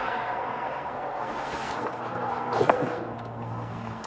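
Steady rushing background noise with a faint low hum, and a single soft click about three seconds in as a wooden cabinet drawer is handled.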